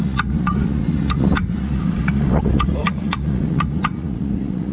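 Steel brick trowel knocking on bricks and mortar as bricks are tapped into place: a quick, irregular run of sharp clicks over a steady low rumble.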